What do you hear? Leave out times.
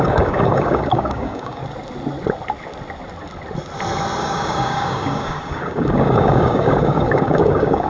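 Scuba diver breathing through a regulator underwater: an inhale with a faint thin whistle.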